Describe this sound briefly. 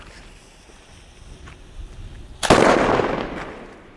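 Funke Argento Orchid 13-shot firework battery firing.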